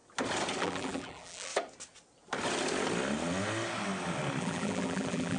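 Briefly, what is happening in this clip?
Evinrude 35 hp two-cylinder two-stroke outboard pull-started with its recoil rope.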